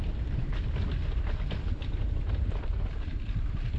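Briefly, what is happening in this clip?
Wind rushing over the microphone of a camera on a moving mountain bike, with the rattle of the bike over a rough, wet dirt track.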